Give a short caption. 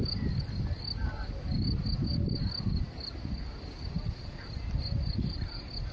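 Gusty wind rumbling on the microphone, with an insect chirping steadily in fast, even, high-pitched pulses throughout.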